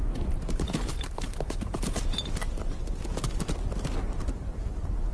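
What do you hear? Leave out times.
Bharal hooves clattering on rock and loose stones as the sheep run on a steep slope.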